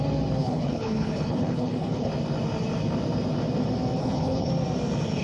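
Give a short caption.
Natural-gas engine of a MAN NL313 Lion's City CNG city bus heard from inside the cabin.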